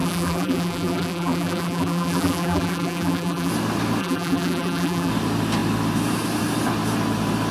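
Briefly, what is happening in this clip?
Diesel engine of a JCB 3DX backhoe loader running steadily under load while the backhoe arm digs, a continuous even drone.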